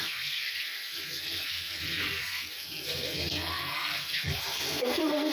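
Water running from a bathtub tap and splashing into the tub while hair is washed under it: a steady hiss of running water.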